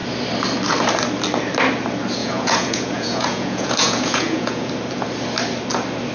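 Plastic wrapping on a glue bottle crinkling as fingers pick and pull at it, with scattered sharp little clicks and rustles. The loudest click comes about three and a half seconds in.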